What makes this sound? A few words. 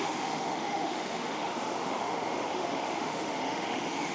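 ambient noise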